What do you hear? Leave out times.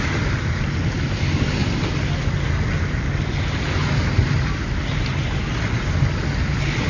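Steady wind buffeting the microphone over choppy lake water, with a low, even rumble and the wash of small waves.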